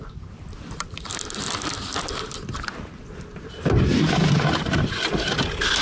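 Handling noise from fishing rods and reel in a boat while a fish is being played: scattered light clicks, then a sudden knock about three and a half seconds in, followed by scraping and rustling.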